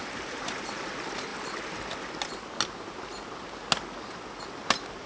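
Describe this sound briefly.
A forest stream running steadily.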